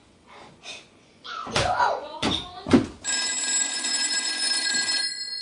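Signal Corps TP-6-A rotary phone's mechanical bell ringing on an incoming call. A few loud clunks come first, then about two seconds of steady bell ringing that stops and slowly dies away.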